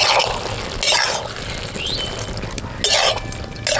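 A metal spatula scraping and stirring a thick cabbage and potato curry in a metal kadai, four short scrapes about a second apart.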